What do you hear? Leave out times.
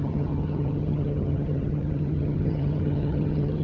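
An engine running steadily with a low hum.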